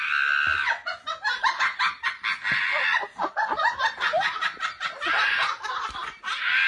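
A person laughing hard: quick high-pitched ha-ha pulses with a few longer squeals of laughter, at the start and again near the end.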